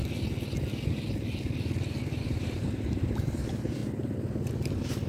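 Wind buffeting the microphone, a steady low rumble, with a short sharp click near the end.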